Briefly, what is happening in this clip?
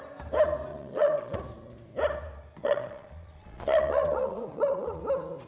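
A dog barking over and over, about ten sharp barks in irregular succession.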